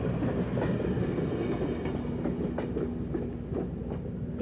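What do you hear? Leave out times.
Strasburg Rail Road No. 90, a 1924 Baldwin 2-10-0 steam locomotive, running with its train of passenger coaches: a dense rumble of working steam and rolling wheels with some regular clicking early on. The sound fades slowly as the train moves away.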